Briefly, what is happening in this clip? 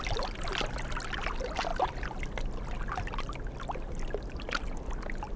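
Small waves lapping and splashing against rocks at a lake's edge, in irregular little splashes.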